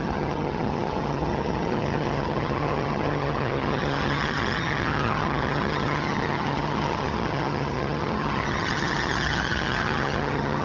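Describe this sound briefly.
Racing go-kart running hard around an indoor track.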